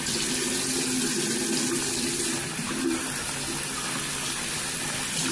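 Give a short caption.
Bathroom sink tap running steadily while water is scooped and splashed onto the face by hand to rinse off soap, with irregular splashes over the flow.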